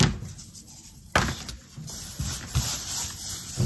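A sheet of cardboard handled against a cotton T-shirt, then hands smoothing the fabric flat on it: soft rubbing and sliding, with a few light knocks, the sharpest about one and a half seconds in.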